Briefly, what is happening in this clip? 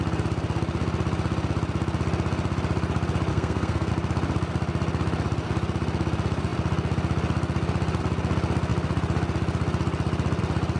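Engine of a 1970 Sears SS14 garden tractor idling steadily and evenly.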